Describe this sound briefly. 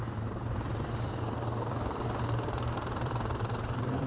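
A formation of six Pilatus PC-9/A turboprop aircraft flying overhead, giving a steady loud propeller drone.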